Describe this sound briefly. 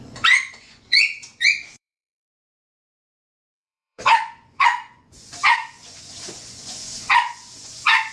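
A Yorkshire terrier gives short, high yips and barks in quick clusters of three to five, begging for food being prepared.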